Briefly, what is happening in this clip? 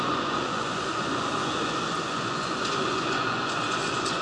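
Steady hum of a Kyushu Shinkansen train standing at the station platform.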